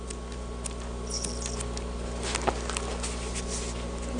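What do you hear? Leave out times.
Thin pages of a small Bible being leafed through: soft rustles and light ticks, over a steady low hum.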